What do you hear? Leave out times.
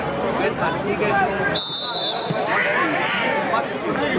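Several people talking at once in indistinct sideline chatter.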